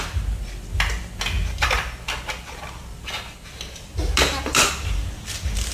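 Hard plastic toy pieces knocked and set down on a tabletop: one sharp knock at the start, then scattered lighter clicks and knocks, with two sharper ones a little after four seconds in.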